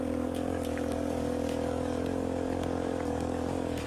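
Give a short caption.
KTM enduro dirt bike engine running steadily under way on a gravel trail, with a buzzy, even pitch.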